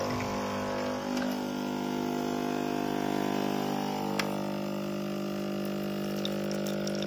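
Capsule espresso machine's pump running with a steady hum, forcing water through the capsule to brew a shot of espresso into the cup.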